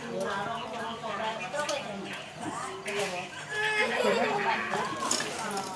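Indistinct voices talking, with a few light clinks and knocks of enamel pots and bowls being handled.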